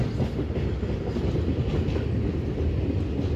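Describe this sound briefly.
Freight wagons of a works train rolling past on the near track: a steady rumble of wheels on rail with a continuous clickety-clack of wheelsets over rail joints.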